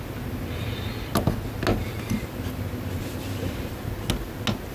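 LEGO Technic plastic parts being pressed and snapped together by hand: four sharp clicks in two pairs, one pair just under two seconds in and another just past four seconds, over a faint room hiss.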